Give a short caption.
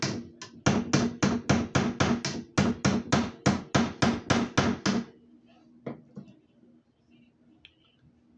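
Rapid tapping of metal on metal.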